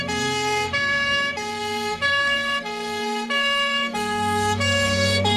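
Two-tone siren of an emergency vehicle, switching between a high and a low note about every two-thirds of a second. A low hum joins about three and a half seconds in.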